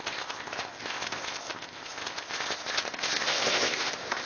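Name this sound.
shirts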